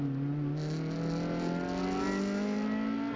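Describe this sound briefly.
Toyota MR2 race car's four-cylinder engine running hard through a lap.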